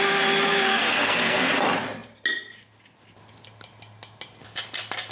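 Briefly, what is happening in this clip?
Espresso puck preparation.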